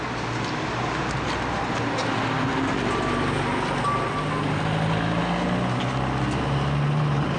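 A motor vehicle's engine running close by over street traffic noise, its low hum getting a little stronger in the second half.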